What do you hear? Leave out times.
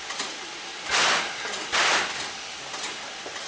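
Standing C11 steam tank locomotive with steam up, giving sharp hissing puffs of steam.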